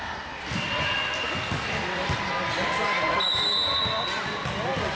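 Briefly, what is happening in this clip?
Volleyball gym ambience: repeated ball thumps and indistinct players' voices and calls.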